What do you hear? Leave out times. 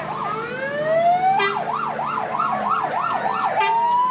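Several fire-truck sirens sounding at once, switching between a rapid yelp and a slow rising-and-falling wail.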